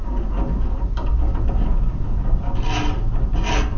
a pair of contact microphones and geopgone on a single fence wire in a field
Utenos apskritis, Lietuva, December 2020